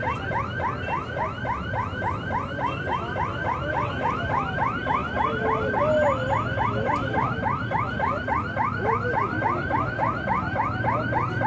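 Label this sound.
level-crossing alarm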